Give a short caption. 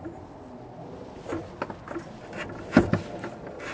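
Irregular clicks, knocks and rattles of metal parts being handled and fitted inside a Peterbilt 389 truck door as the window regulator is worked into place, with rubbing between them.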